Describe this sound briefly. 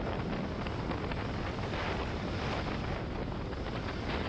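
Dirt bike engine running under way on a helmet-mounted camera, mixed with heavy wind buffeting on the microphone; a steady, unbroken noise.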